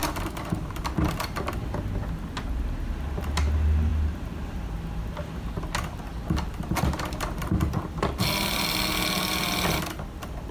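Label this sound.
toy motor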